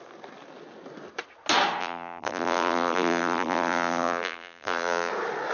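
Skateboard wheels rolling over paving bricks, then a smoother road, with sharp clacks of the board hitting the ground about two, two and a half and three seconds in. The rolling cuts off abruptly near five seconds and starts again, steadier.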